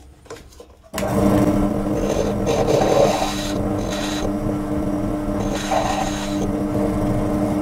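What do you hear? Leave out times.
Steady rasping of wood being abraded in two long spells, with scattered light wooden knocks and clicks in the gap between them.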